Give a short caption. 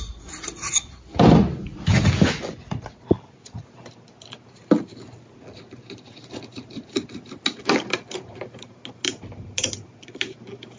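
Scattered clicks, taps and rattles of a torn-down spotlight's yellow plastic housing and metal reflector being handled on a wooden workbench.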